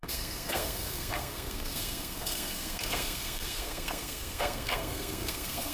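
Light metal clicks from tongs handling kebab skewers on a gas grill, a handful of sharp ticks at irregular intervals over a steady hiss.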